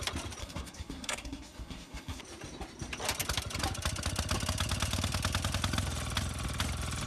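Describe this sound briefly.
The small gasoline engine of a Maytag washing machine being started, a two-stroke Maytag engine. A few irregular knocks come first.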